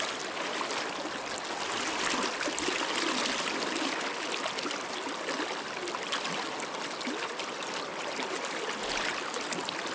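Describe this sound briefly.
Deschutes River water rushing past.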